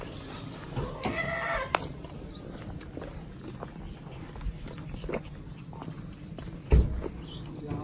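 A chicken gives one short call about a second in, over footsteps on dry dirt. A heavy low thump comes near the end.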